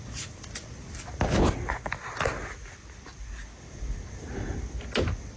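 A quiet room with a few faint knocks and clicks from handling: a soft double knock a little under one and a half seconds in, a click a little later, and one sharp click past four and a half seconds in.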